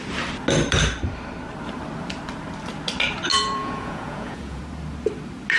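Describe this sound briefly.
Kitchen dishware knocking and clinking.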